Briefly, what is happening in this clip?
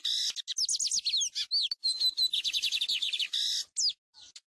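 Male lined seedeater (bigodinho, Sporophila lineola) singing.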